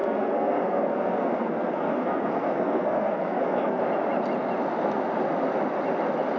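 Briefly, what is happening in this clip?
Freight train rolling across a long steel trestle bridge: a steady, even rumble of cars passing.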